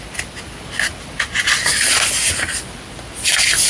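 Pages of a paper coloring book being turned: faint rustling and light ticks of paper, with a louder swish of a page near the end.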